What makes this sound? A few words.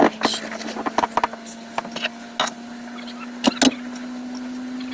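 appliance hum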